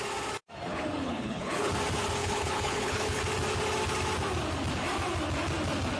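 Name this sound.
car engine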